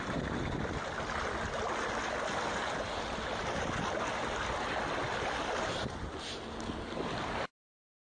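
Wind buffeting the microphone over a steady hiss of water, with a car splashing through floodwater on the road. The sound cuts off suddenly near the end.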